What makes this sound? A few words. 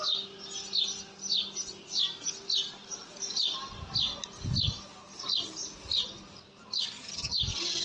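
bird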